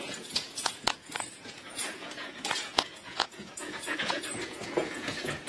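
Husky panting and snuffling right at the phone's microphone, with scattered sharp clicks and knocks.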